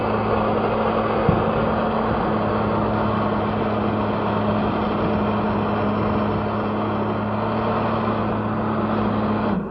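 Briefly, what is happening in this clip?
Jet ski engine held at high throttle, a steady drone, pumping water up the hose to a flyboard, with the rush of the water jets.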